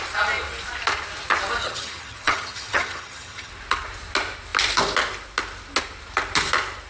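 Basketball bouncing on a court floor: sharp thuds with a short echo, spaced irregularly at first and quickening to two or three a second near the end.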